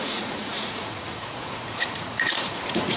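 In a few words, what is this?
pens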